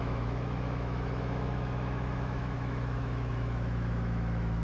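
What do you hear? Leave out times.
Four-wheel drive driving along a sandy beach, heard from inside the cabin: a steady engine drone with tyre and road noise.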